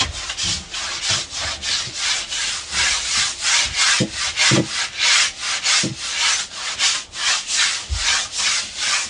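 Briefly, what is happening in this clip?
A broom sweeping a tiled floor: a steady run of quick, repeated scratchy bristle strokes.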